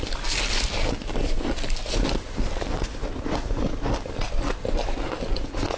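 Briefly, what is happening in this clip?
Deep-freezer frost being bitten and scraped: a dense, continuous run of crackling crunches.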